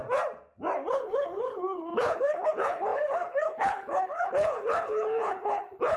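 Siberian huskies "talking": a continuous run of rising and falling woo-woo howls and yips, with two voices overlapping from about two seconds in.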